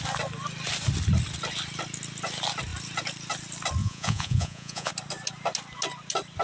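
Footsteps over grassy ground and phone-handling noise: irregular clicks with a few soft low thumps, over a faint steady low hum.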